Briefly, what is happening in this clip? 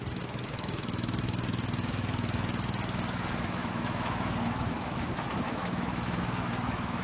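Small engine of a 7¼ inch gauge miniature railway locomotive running steadily as the train gets under way and travels along the track, with the rumble of wheels on rail beneath it.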